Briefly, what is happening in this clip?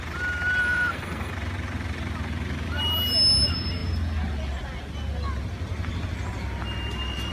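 Outdoor ambience.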